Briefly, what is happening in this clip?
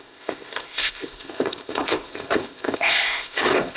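Scattered clicks, knocks and rattles as a brake line and its bracket are worked loose from a car's rear strut.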